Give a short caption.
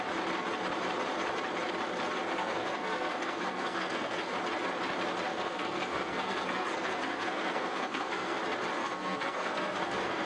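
H-beam bevelling machine's milling cutter cutting a bevel along the edge of a steel flange, a loud, steady machining noise over the hum of the machine's motor.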